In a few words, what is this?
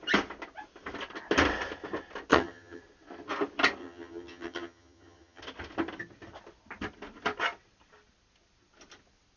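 equipment handling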